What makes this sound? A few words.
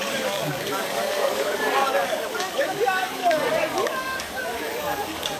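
motorcycle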